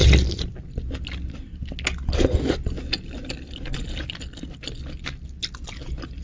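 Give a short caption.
Close-miked eating sounds: chewing mouthfuls of bakso and kikil in spicy broth, with a wooden spoon scraping and scooping in the bowl. Sharp mouth and spoon clicks come throughout, several of them loud.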